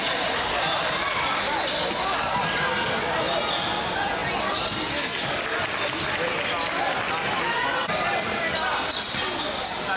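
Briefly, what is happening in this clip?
Live game sound of a basketball game in a gym: the ball bouncing on the hardwood court amid players and spectators talking and calling out, all echoing in the large hall.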